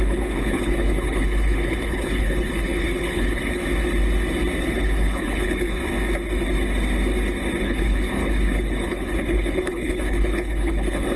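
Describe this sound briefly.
Hobby stock dirt-track race car's engine running hard at racing speed, heard loud from inside the car.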